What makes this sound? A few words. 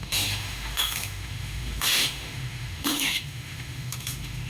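wok stirring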